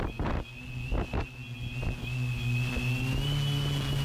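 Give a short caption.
Tarot 650 quadcopter's brushless motors and propellers humming steadily in flight.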